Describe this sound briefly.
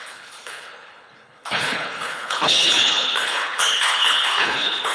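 Table tennis ball struck by paddles and bouncing on the table in quick rallies: runs of sharp clicks, with quieter pauses between points.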